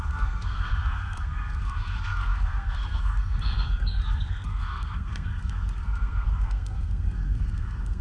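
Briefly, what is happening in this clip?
A large flock of geese honking continuously, many overlapping calls at once, over a steady low rumble.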